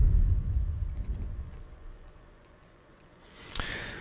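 The tail of drum and percussion playback, run through a FET-style compressor plugin, dying away over about two and a half seconds. Then come a few faint clicks and one sharper click near the end, from a computer mouse.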